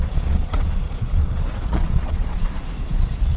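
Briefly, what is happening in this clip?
Yeti SB6 mountain bike descending dry dirt singletrack: a heavy rumble of wind and trail buzz on the camera microphone, with tyres rolling on dirt and frequent rattles and knocks from the bike.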